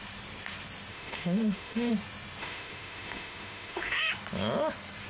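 Domestic cat giving short meows: two close together about one and a half seconds in, then two more, higher and longer, around four to five seconds in. A few sharp clicks come between them, one just before the end.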